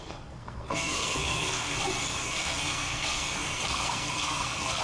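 Bathroom sink faucet turned on about a second in, water running steadily from the tap into the basin and over a hand being rinsed.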